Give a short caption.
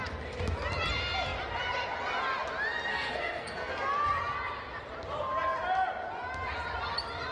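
Basketball being dribbled on a gym's hardwood floor during a game, amid the shouts and voices of players and spectators.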